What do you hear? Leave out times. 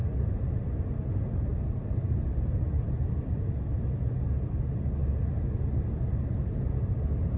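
Steady low rumble of road and tyre noise inside a car's cabin while driving at motorway speed.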